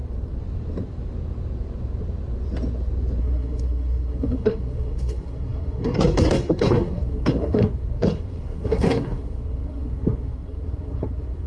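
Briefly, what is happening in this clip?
Irregular metal clanks and knocks from handling a zero-turn mower's steel cutting deck and frame, coming in clusters with quieter pauses between.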